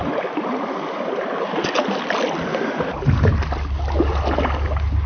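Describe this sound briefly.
Shallow creek water running over rocks, with small scattered knocks and rustles of wading and handling.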